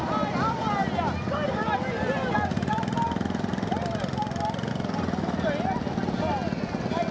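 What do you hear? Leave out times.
An engine running steadily in a low drone, with people's voices and short whistle-like calls rising and falling over it.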